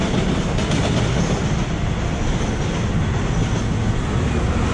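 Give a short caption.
Passenger train running past on the electrified railway below, a steady noise of wheels on rails.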